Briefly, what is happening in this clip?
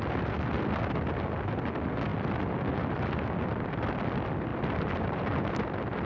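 Steady heavy wind rush buffeting the microphone of a small motorcycle riding at road speed, with the engine and road noise blended into it.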